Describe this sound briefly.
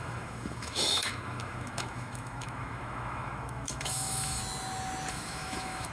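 KTM 890 Duke R's fuel pump priming as the ignition is switched on, engine not yet started: a click.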